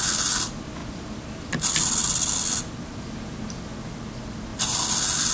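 Small hobby micro servo whirring in three bursts of about a second each, with quiet gaps between. It is driven by the boiler pump controller working the feed valve linkage while the water level reads 'filling', and the last burst ends as the controller switches the pump off.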